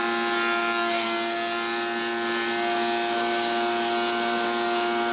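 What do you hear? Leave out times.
Benchtop thickness planer running as thin maple strips are planed down to a quarter inch.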